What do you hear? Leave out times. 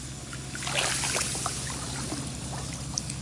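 Shallow muddy water splashing and sloshing as hands work a fishing net through the water and grass.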